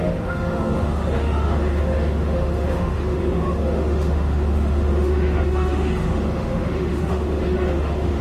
West 45th Street, W 46th St, New York, NY, United States - The Hum, Max Neuhaus’ Times Square Sound Installation
Max Neuhaus’ Times Square sound installation.
Zoom h6
NYC, New York, USA, 28 August, 01:42